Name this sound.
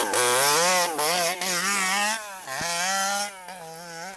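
RC car engine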